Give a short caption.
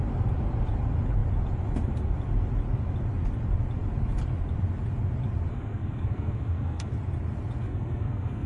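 Road and engine noise inside a moving vehicle's cabin.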